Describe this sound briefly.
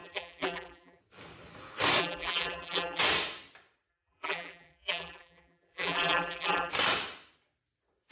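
Milwaukee Fuel cordless impact gun driving a nut onto a carriage bolt through a 9/16 swivel socket on an extension.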